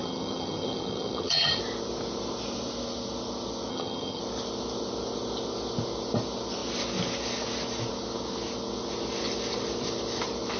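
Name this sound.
spoon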